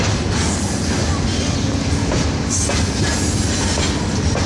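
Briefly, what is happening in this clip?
Freight train of hopper and gondola wagons rolling past, the wheels clacking steadily over the rail joints.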